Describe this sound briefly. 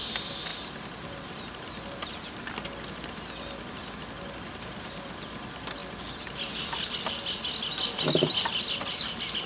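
Wild birds calling: scattered short chirps and quick falling whistles.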